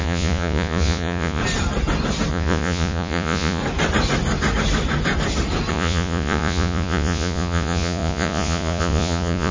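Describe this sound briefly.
Narrow-gauge steam train running, heard from an open car just behind the locomotive: a steady rumble and rattle of the cars and wheels on the rails, with a fast, even beat.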